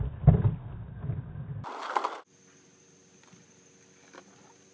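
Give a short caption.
Skateboard wheels rolling over pavement: a steady low rumble broken by sharp clacks.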